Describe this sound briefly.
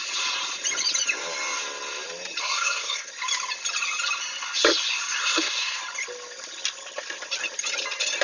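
Okra frying in oil in a lidded nonstick pan over a gas burner: a steady sizzle with small crackles.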